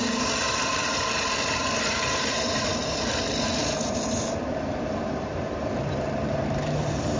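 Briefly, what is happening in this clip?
Wood spinning on a lathe with a tool held against it.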